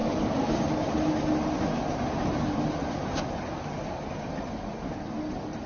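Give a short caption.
A pair of British Rail Class 33 diesel locomotives running past together, their Sulzer two-stroke engines making a steady drone that slowly fades as they pull away.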